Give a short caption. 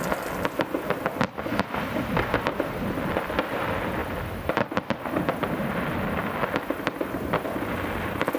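Fireworks display: aerial shells bursting in rapid, continuous salvos of bangs and crackling.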